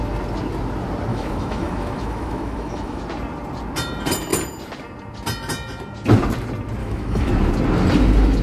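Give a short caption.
1896 Brownell streetcar rolling along its track: a steady rumble of wheels on rail with scattered clicks.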